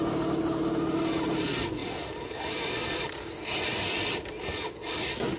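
A scale RC crawler's electric motor and gears whining steadily for about two seconds as it climbs rock, then dropping away. This is followed by scraping and rustling through dry leaves and over rock, with a louder rustle near the middle.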